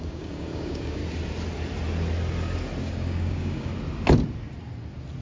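One loud thump about four seconds in, a car door being shut on a Honda CR-V, over a low steady rumble.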